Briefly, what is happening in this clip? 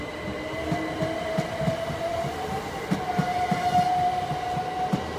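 Class 377 Electrostar electric multiple unit passing at speed, its wheels clattering in a quick rhythm over the rail joints and its traction motors whining in a rising, wavering pitch.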